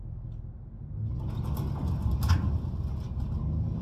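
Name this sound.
truck engine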